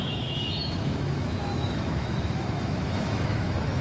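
Steady street traffic at a busy intersection: engines of jeepneys, motorcycles, vans and buses running together in a continuous hum.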